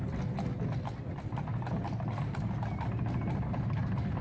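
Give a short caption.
A pair of horses' hooves clip-clopping on cobblestones at a walk, over the steady low rumble of the cart's wheels rolling on the cobbles.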